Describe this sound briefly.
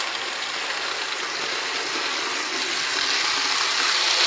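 HO-scale model trains running on the track.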